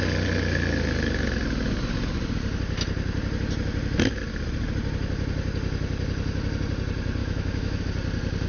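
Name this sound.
motorcycle engine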